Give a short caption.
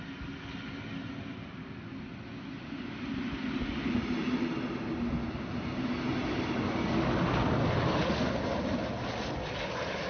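Regional train hauled by a class 246 diesel-electric locomotive.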